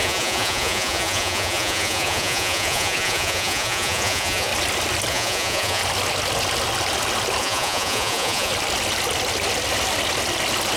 Pyramide du Louvre
pointe du bassin